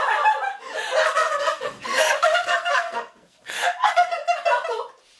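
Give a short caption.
A young woman laughing hard in about four long bouts, with brief pauses between them.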